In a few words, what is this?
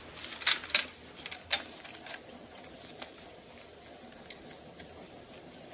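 handling noise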